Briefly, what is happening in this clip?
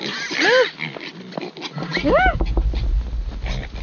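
Pigs grunting and squealing around a bucket of water.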